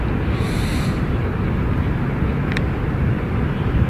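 Wind rumbling on the microphone outdoors, a steady low buffeting, with a short hiss about a second in and a faint click near three seconds.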